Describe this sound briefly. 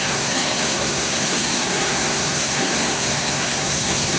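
Large sawmill band saw running and sawing through a wood slab pushed along its blade: a steady, unbroken machine noise with a strong high hiss.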